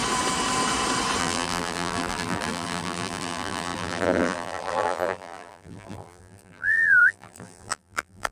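Volcon Grunt electric motorcycle running with a faint steady motor whine under wind and tyre noise as it slows to a stop. Then, about six and a half seconds in, a short wavering whistle, followed by a quick run of about ten sharp clicks, roughly four a second, calling the dog.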